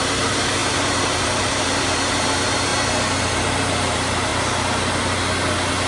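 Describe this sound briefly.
Table saw running steadily while a pine board is pushed along the fence, cutting a narrow groove for a 1/4-inch plywood panel.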